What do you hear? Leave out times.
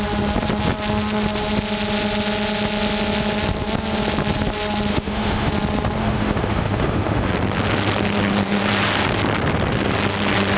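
DJI Phantom 2 Vision+ quadcopter's motors and propellers buzzing steadily in flight, with a whooshing noise under the hum and small shifts in pitch.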